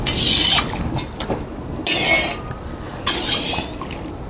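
A metal slotted skimmer stirring and scraping through heating oil in a kazan: three short scraping strokes, about a second and a half apart.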